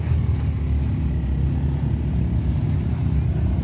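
Small motor scooter engines running as the scooters creep over a muddy, rutted gravel road, a steady low engine drone.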